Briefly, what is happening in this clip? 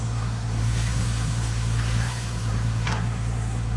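Sany SY50U mini excavator's engine running steadily at working revs while it clears brush.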